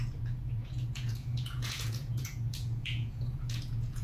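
Plastic snack wrapper crinkling and clicking in the hands in short, irregular bursts, over a steady low electrical hum.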